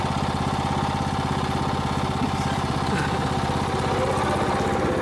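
Riding lawn mower's small engine idling steadily, with an even chugging pulse.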